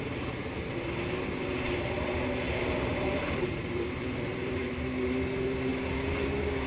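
Jet ski engine running at speed, its pitch wavering a little as the throttle shifts, over the rush of water spray.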